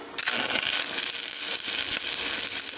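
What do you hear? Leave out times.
Stick-welding arc on an HTP Inverarc 160 Plus: a few sharp ticks as the electrode is scratched on the steel to strike.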